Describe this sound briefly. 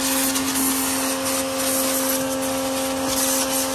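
Kapicon KP 40 pressure washer running steadily, its motor giving a constant hum under the hiss of the high-pressure water jet as it sprays the tractor's wheel and body.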